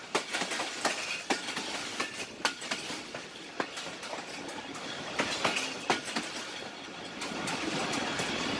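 Passenger train running along the track: the coach's wheels clatter over rail joints in irregular clicks several times a second, over a steady rumble of the running gear. The rumble grows louder about two-thirds of the way through.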